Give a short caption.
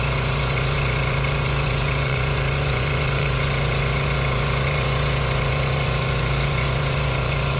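Craftsman pressure washer's motor running steadily, with the high-pressure spray hissing onto a concrete driveway.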